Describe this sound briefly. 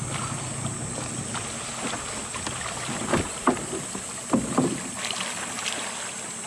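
Rushing water over a rocky stream bed with wind noise on the microphone.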